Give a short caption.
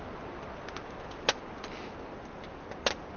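Wood campfire crackling, with sharp irregular pops over a faint steady hiss.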